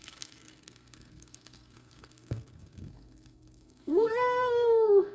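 Bead-filled slime crackling softly as it is squeezed and stretched, then, about four seconds in, a loud, drawn-out high vocal call that rises then falls in pitch over about a second, like a long meow.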